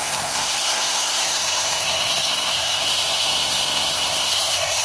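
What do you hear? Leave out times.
SPTA 500 W dual-action (15 mm random-orbit) car polisher running steadily with a yellow foam cutting pad and compound on a painted door panel, during paint correction to remove swirl marks. Its motor sound goes on without a break, and its low hum swells and fades slightly.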